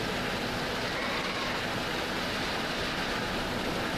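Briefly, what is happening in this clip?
Steady rushing noise of a shallow river flowing over rocks, with no distinct calls or splashes standing out.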